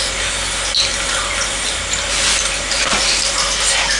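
Soft mouth clicks and lip noises from a woman silently mouthing words, over faint room hiss; the sharpest click comes about a second in.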